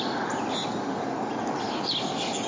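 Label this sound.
songbird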